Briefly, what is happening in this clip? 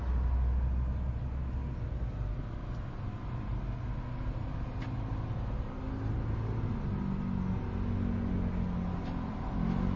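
Motor vehicle engines running close by.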